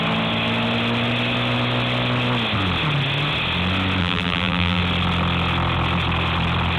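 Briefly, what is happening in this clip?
Motorcycle engine running on a winding climb, its revs rising and falling through the bends, with wind rushing over the bike.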